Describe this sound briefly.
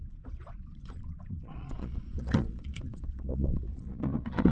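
Wind rumble on the microphone and water slapping at a kayak.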